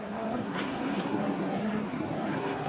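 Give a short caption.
Aquarium water churning and splashing at the surface of a large tank, steady throughout, over a constant low hum.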